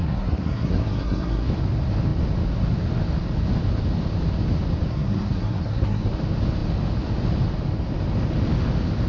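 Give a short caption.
Wind rumbling over the microphone of a camera moving along a road, with a low road-and-vehicle rumble.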